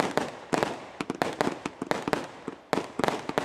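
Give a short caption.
Two Broekhoff Brocade Bomber 80-shot fireworks cakes firing together.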